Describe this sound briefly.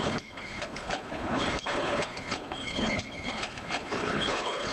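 Tea bag packing machine running, a fast, steady clatter of clicks and knocks from its moving mechanism.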